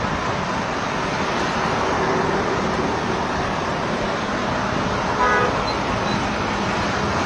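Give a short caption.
Steady street traffic noise.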